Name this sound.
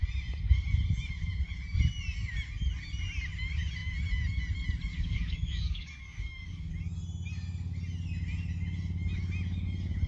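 golf shot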